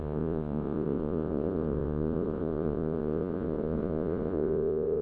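Waterfall of many thin streams pouring off a rock face into a shallow pool, a steady rush of falling and splashing water heard from close by. Near the end a drawn-out voice rises in pitch and then holds for over a second.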